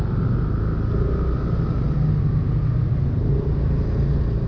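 A Yamaha motorcycle's engine running at low speed as the bike rolls slowly, a steady low rumble.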